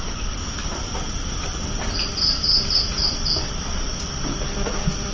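Night insects, crickets, keep up a steady high-pitched trill, and a little over two seconds in one insect gives a quick series of about six loud chirps.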